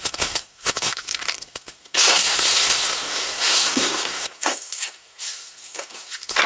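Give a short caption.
Brown masking paper handled by hand: short, irregular crinkles and crackles as it is folded and pressed around a drill part.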